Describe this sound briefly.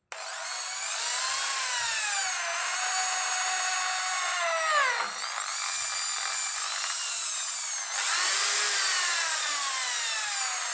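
Power drill driving screws into an aluminium door profile, its motor speeding up, holding and slowing down in about ten separate runs.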